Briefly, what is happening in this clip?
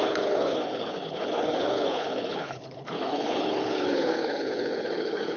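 Electric motors and geartrains of RC scale crawlers whining as they climb over rock. The pitch rises and falls with the throttle, with a few brief dips.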